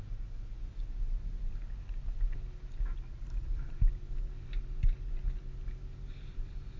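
Nissan GT-R's engine and road noise heard from inside the cabin as a low, steady rumble, with small clicks and a couple of dull knocks about halfway through.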